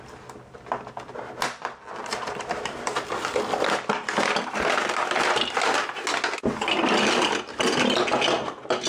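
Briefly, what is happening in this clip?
Toy playset box being unpacked: a thin plastic blister tray crinkling and rustling as it is handled, with scattered clicks and knocks from the plastic toy fruit pieces.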